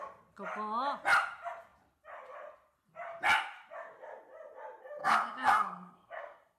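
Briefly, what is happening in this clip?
Dog barking indoors.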